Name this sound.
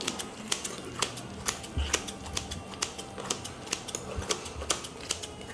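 spatula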